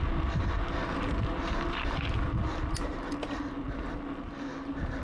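Bicycle rolling on a concrete path: tyre rumble and wind buffeting the handlebar-mounted microphone, heaviest at the start and easing off, with a few faint chirps and ticks over it.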